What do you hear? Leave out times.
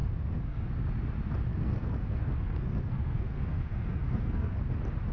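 Steady low rumble of wind buffeting a camera microphone mounted on the outside of a moving car, mixed with the car's road noise, as it drives through a road tunnel.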